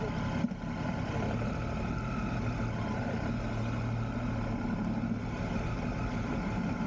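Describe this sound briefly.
Triumph Street Triple RS inline three-cylinder engine idling and running at low speed with a steady, even sound and no hard revving.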